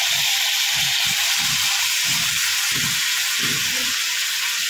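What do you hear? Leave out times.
Food frying in oil in a pan.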